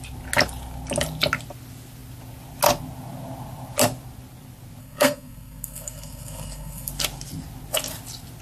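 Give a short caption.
Slime being kneaded, squeezed and stretched by hand: faint wet squishing with sticky clicks and small pops.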